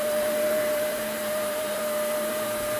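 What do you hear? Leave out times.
Vacuum cleaner running over carpet, its motor giving a steady whine at one unchanging pitch over a constant rushing hiss.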